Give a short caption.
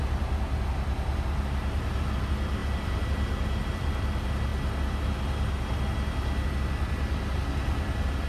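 Helicopter cabin noise in flight: a steady, loud low drone from the rotor and engine over a constant rushing hiss, with a few faint steady tones higher up.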